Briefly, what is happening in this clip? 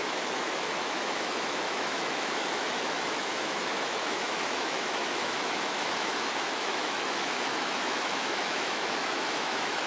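River rapids at spring high water.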